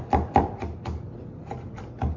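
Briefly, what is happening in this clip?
Kitchen knife rough-chopping peeled shrimp on a wooden cutting board.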